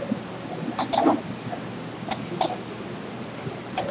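Computer mouse button clicks: two pairs of quick, sharp clicks, about one second and two and a half seconds in, with a faint room hush between.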